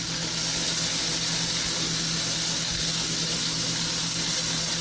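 Sliced food sizzling as it fries in a nonstick skillet on an electric stove: a steady, even hiss.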